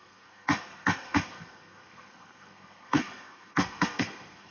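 Seven sharp knocks on a small transformer as its varnished E-I core is worked loose: a quick group of three about a second in, then a single knock and a fast group of three near the end.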